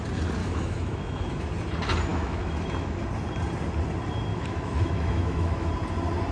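City tram approaching on street rails: a low rumble that grows louder near the end as it comes close, with a faint steady whine over it.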